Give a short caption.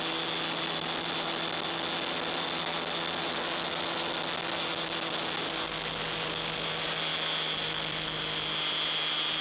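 Electric motor and propeller of a Cularis RC motor glider running steadily under power with a constant whine.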